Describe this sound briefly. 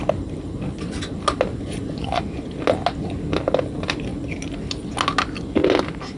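Close-up biting and chewing of hard white chalk-like sticks: sharp, irregular crunches with quieter chewing between them, coming in clusters.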